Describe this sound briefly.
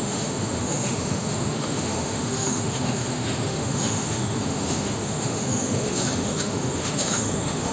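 Crickets making a steady high-pitched drone over an even background hiss. Scattered faint clicks come from someone eating rice by hand.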